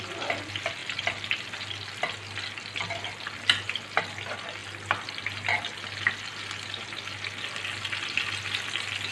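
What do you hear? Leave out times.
Stuffed bitter gourds sizzling as they shallow-fry in hot oil in a pan, a steady hiss broken by frequent sharp pops and clicks as they are turned over with a spatula and tongs.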